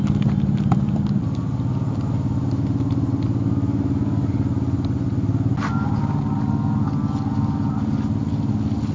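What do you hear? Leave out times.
Manioc patties deep-frying in hot oil in a steel wok over a wood fire, sizzling with scattered crackles and pops.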